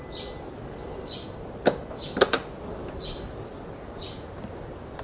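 A few sharp clicks about one and a half seconds in, from the scooter's ignition knob and switches being worked. Under them a short high chirp repeats about once a second; no engine is running.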